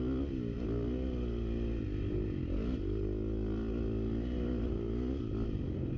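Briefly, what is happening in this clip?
KTM 350 XC-F dirt bike's single-cylinder four-stroke engine under way on a dirt trail, its pitch rising and falling again and again as the throttle is worked and gears change.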